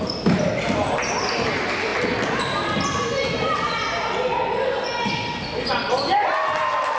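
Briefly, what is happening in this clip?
Basketball dribbled on a hardwood gym floor during a game, with repeated bounces, sneakers squeaking, and spectators' voices and shouts.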